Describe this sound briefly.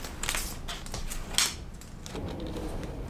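Sharp clicks and knocks as wooden and metal parts are fitted together.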